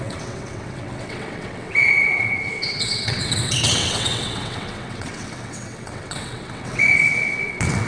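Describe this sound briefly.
Basketball shoes squeaking and shuffling on a sports hall floor during a defensive side-shuffle drill.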